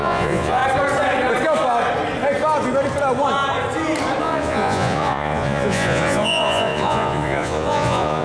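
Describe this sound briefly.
Volleyball being served and hit during a rally in a gymnasium: sharp hand-on-ball smacks and ball bounces, over steady, indistinct chatter and calls from players and onlookers that echo in the hall.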